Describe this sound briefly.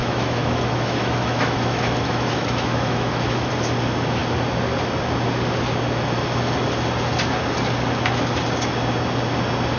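A steady mechanical hum with an even hiss, like a fan or air-conditioning unit running, unchanged throughout. A few faint light clicks as the printer's wiring and plastic spiral cable wrap are handled.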